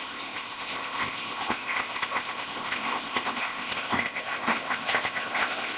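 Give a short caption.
Small belt-driven grass chopper, powered by an electric motor, running at speed: a steady whirring of the spinning blades with a scatter of small ticks as green leaves are shredded.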